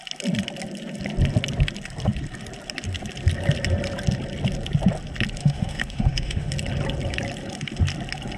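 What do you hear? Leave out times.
Water sloshing and bubbling as picked up by a GoPro camera in the water while snorkeling.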